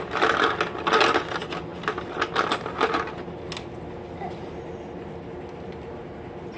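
Drill running steadily while sharpening a pencil crayon, with rough, uneven grinding through the first half, then a steadier stretch and one sharp click near the end.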